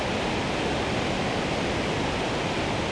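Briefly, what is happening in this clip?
Steady rushing of river water, an even, unbroken noise.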